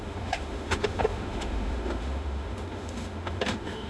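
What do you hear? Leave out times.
Plastic parts of a vertical slow juicer knocking and clicking as they are fitted together by hand, with the juicing bowl and hopper lid set onto the motor base. The taps come at irregular intervals.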